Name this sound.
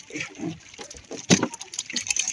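water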